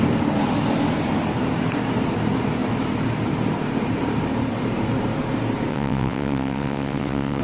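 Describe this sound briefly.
Air King MR20F box fan with a Westinghouse motor running on a reduced speed setting: a steady rush of air over a low motor hum.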